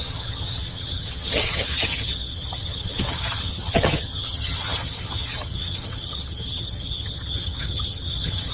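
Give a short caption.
Crickets chirring steadily in one continuous high drone.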